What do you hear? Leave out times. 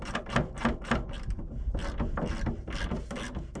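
Hand ratchet clicking in rapid runs as bolts are turned in on a tractor's fan shroud.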